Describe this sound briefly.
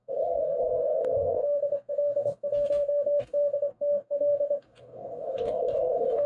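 Morse code (CW) tones from an amateur radio transceiver, a note of about 600 Hz keyed at a brisk pace through a full contact: a CQ call, a 599 signal report and a closing TU. A few passages come through louder and rougher, over a faint steady hum and band noise.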